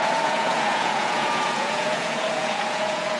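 Steady velodrome ambience from the race broadcast: a hiss of crowd noise and track bikes whirring on the boards, with a few faint tones that slowly fall in pitch.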